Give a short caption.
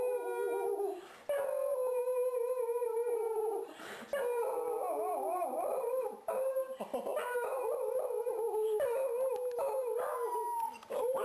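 Beagles howling together with a man howling along: long, wavering howls in several overlapping voices, with short breaks between them.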